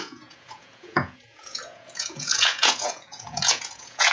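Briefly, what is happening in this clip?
Foil hockey card pack wrappers crinkling and cards being handled and shuffled in irregular bursts.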